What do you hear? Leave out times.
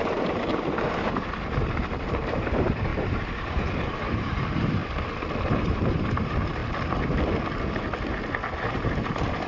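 Wind rushing over the microphone, with the continuous rattle and crunch of a mountain bike's tyres and frame over a rough, stony track on a fast downhill.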